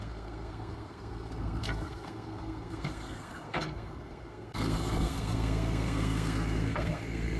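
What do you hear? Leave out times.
Heavy diesel machinery engines running, a steady low drone with a few sharp knocks scattered through.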